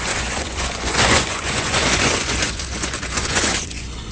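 Clear plastic wrapping crinkling and rustling as it is handled and a weighted training vest is pulled out of it. The rustling dies down shortly before the end.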